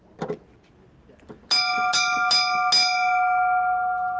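The chrome-plated fire bell on a 1937 Leyland turntable ladder fire engine is struck four times in quick succession, about 0.4 s apart, starting a little before halfway. The bell then rings on with a clear, steady, several-toned ring that slowly fades.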